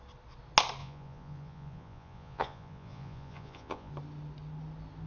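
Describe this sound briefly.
Wooden bowl spinning back and forth on a pole lathe, rubbed with a handful of its own shavings to burnish it.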